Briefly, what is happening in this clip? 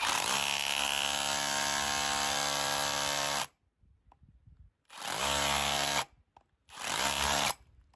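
Cordless hammer drill in hammer mode, its chisel bit chipping the corner off a concrete slab. It runs in repeated bursts.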